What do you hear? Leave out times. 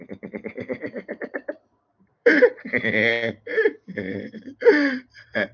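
A man laughing hard in several long bouts of rapid pulsed laughter, broken by brief pauses for breath.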